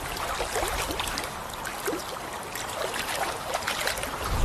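Running water trickling and babbling, with a low rumble near the end.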